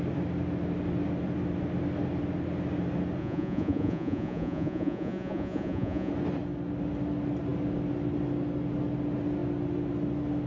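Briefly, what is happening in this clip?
Tosa Kuroshio Railway diesel railcar running at speed, heard from inside the carriage: a steady engine drone with a held tone over the rush of wheels on rail.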